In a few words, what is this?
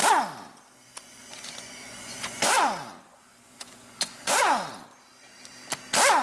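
power driver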